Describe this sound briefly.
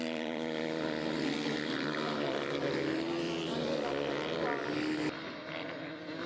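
Supermoto racing motorcycles at high revs, their engines rising and falling through the gears as the bikes race past.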